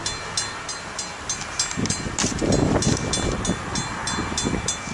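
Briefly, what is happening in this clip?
Railroad crossing warning bell ringing in rapid, even strokes while the gates are down and the lights flash. Deep rumbles swell and fade several times over it.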